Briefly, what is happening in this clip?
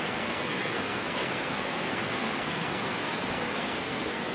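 River water flowing: a steady rush of noise whose tone shifts abruptly a few times.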